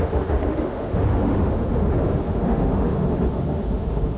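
Heavy rainstorm noise: steady rain with a deep, continuous low rumble like thunder.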